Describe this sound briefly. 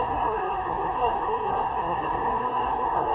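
Heng Long 1/16 RC T-90 tank's onboard sound unit playing a steady simulated engine idle, heard right next to the tank's small speaker.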